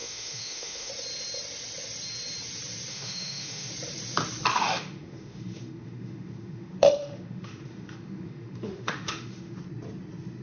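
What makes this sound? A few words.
water tap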